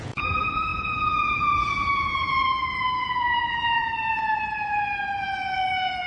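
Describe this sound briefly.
An emergency-vehicle siren wailing.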